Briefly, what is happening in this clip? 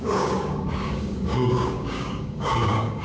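Heavy, rapid breathing.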